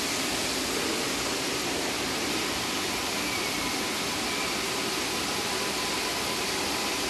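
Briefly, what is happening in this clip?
Steady noise of a New York subway platform with an R142-type train standing at it, doors open: a constant wash of ventilation and equipment hum with a faint steady tone, and no distinct clanks or chimes.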